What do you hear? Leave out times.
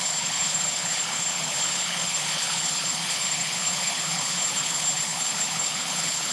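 Sikorsky Sea King helicopter's twin turbine engines running on the ground with the rotor turning, a steady roar under a high, constant whine.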